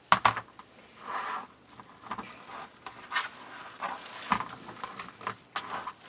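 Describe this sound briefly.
Deco mesh rustling and crinkling as it is gathered and handled over a wire wreath frame.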